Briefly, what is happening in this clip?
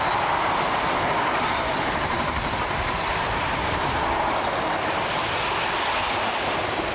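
Two British Rail Class 37 diesel locomotives working in multiple, their English Electric V12 engines running as they haul a train of hopper wagons slowly past, with the steady rumble of wheels on rail.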